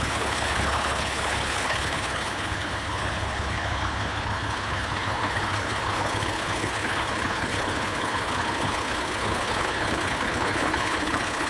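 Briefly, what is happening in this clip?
Fire engine's diesel engine running with a steady low drone as it rolls slowly past.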